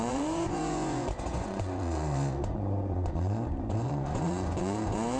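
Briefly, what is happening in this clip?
BMW E36 engine free-revved at a standstill, the pitch climbing and dropping again several times. It is heard through a gutted exhaust whose silencer packing has all blown out, and it sounds loud and tinny.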